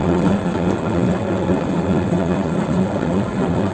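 Samsung WF0800NCE front-loading washing machine running its drum clean cycle: a steady mechanical hum with a low tone.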